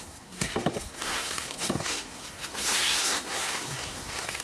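Dry Quikrete Mason Mix Type S pouring from a slit paper bag into a wheelbarrow: a rushing hiss that is loudest about three seconds in. A few scrapes and rustles of the bag come before it.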